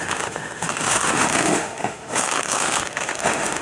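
Soft plastic baby-wipes pack being handled and crinkled, in a few irregular spells of rustling.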